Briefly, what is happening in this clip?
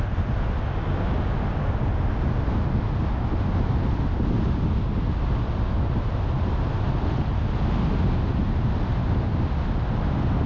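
Steady road noise of a car driving, low tyre rumble with wind buffeting the microphone.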